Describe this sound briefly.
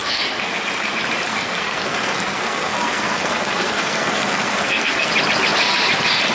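Creek water rushing and babbling over rocks, a steady rushing that grows slowly louder.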